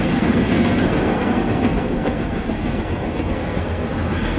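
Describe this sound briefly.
Freight cars of a long Norfolk Southern mixed freight train rolling past, with a steady rumble of steel wheels on rail that swells and fades as cars go by and a clickety-clack over rail joints.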